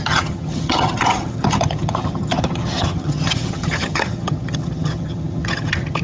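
Cardboard nail polish boxes being handled: irregular small taps, scrapes and rustles as the boxes are lifted out of and moved around a presentation box insert.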